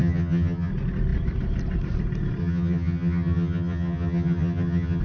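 Small fishing boat's engine running steadily at idle.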